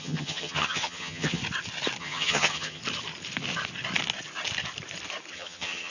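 Footsteps crunching on a gravel track, with short quiet sounds from a Dogue de Bordeaux puppy and a German shorthaired pointer puppy close by.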